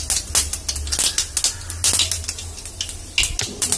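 Mustard seeds popping in hot oil in an aluminium kadai: irregular sharp cracks and ticks, several a second, as the seeds splutter, the sign that the oil is hot enough for tempering.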